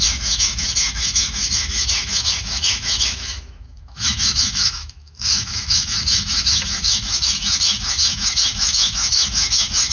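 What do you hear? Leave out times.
Small deba kitchen knife being sharpened on a whetstone: fast back-and-forth scraping strokes of steel on stone in long runs.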